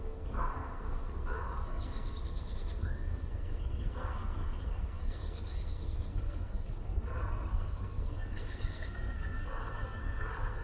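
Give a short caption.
Birds calling.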